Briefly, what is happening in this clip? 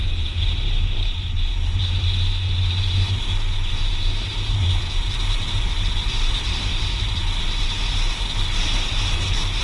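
A car driving, heard from inside the cabin.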